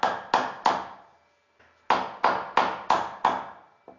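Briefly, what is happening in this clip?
Rapid knocking as an axe is hung: the steel head is seated on its wooden handle and the wedge is driven into the handle's top.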